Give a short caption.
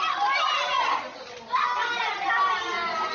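Several young children's voices talking and chattering over one another.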